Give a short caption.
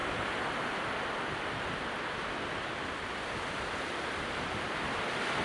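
Calm sea at very low tide.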